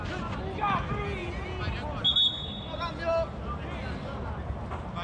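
Players' voices and shouts carrying across an open football pitch. A short, high whistle blast comes about two seconds in, and there is a sharp knock at the very start.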